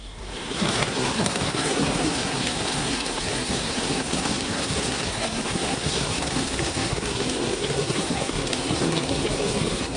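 Heavy rain falling, a loud steady hiss of rain on the ground that sets in about half a second in.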